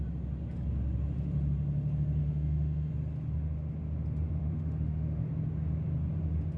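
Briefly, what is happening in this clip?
Inside the cabin of an articulated rapid-transit bus: a steady low engine and drivetrain drone as the bus runs.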